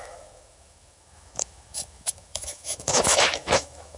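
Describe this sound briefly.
Feet and hands of a martial artist doing a Meihuaquan form on a gym floor: scattered sharp taps.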